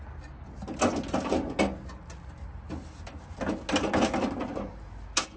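Metal RV entry steps rattling and clinking as a bolt is worked by hand through the lined-up holes of the swinging bracket and the step frame. There are two bouts of clattering, then two sharp metal clicks near the end.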